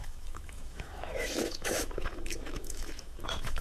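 Wooden spoon stirring and scooping through wet, saucy food in a glass bowl, close to a clip-on microphone: soft squelches and scrapes with scattered small clicks, one sharper click about three and a half seconds in.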